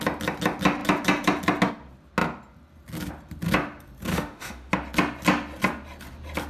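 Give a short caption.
Chef's knife finely chopping an onion on a bamboo cutting board.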